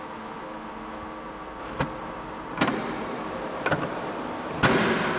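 Plastic aero wheel cover being pressed and knocked onto a Tesla Model 3 wheel: several sharp clacks as it seats, the last and loudest near the end.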